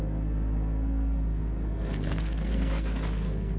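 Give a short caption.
New Holland Kobelco E50.2 mini excavator's diesel engine running steadily under work.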